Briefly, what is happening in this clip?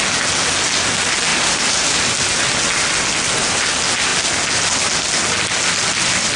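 Steady rain falling, a continuous hiss of many small drops ticking on surfaces.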